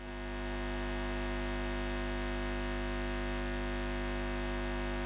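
A steady electric hum with a hiss above it, fading in at the start and holding an even pitch throughout, in the manner of a buzzing neon sign.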